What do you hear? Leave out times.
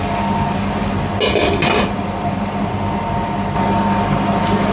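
Stir-fry of sponge gourd and mushrooms simmering in sauce in a frying pan, giving scattered short pops and clicks over a steady hum.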